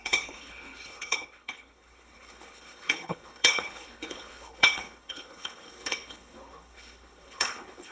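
A metal spoon stirring and scraping sugar and cinnamon in a ceramic baking dish, clinking sharply against the dish at irregular intervals about a second apart.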